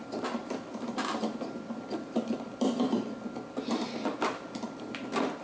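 Screws of a Threadripper CPU socket's retention frame being tightened with the supplied orange-handled screwdriver: irregular sharp clicks and light taps of metal against metal, the loudest about two and a half seconds in and again near the end.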